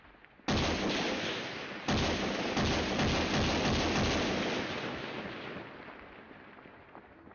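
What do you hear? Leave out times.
Artillery fire and explosions booming across a city.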